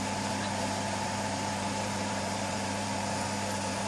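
An electric fan motor running steadily: a low hum under an even rush of air.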